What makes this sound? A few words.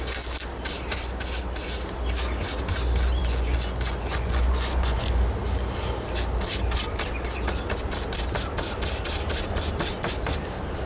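paper rubbing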